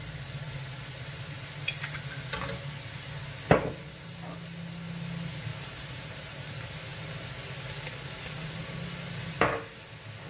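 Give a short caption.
Sliced beef with wood ear and white mushrooms sizzling in a steel wok while a metal spatula scrapes and clanks against the pan as they are stir-fried.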